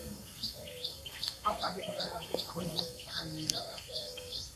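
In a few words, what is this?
bird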